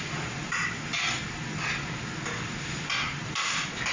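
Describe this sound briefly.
Metal cookware clanking and scraping as a pan is worked on a commercial gas range.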